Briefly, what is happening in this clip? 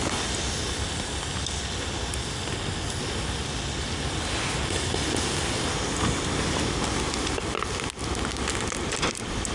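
Shellfish sizzling on a wire grill over a charcoal fire: a steady hiss with scattered small pops.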